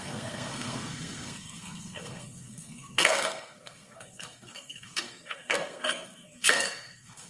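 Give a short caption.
Stainless steel idli plate knocking against the steel idli steamer and its central stand as it is stacked.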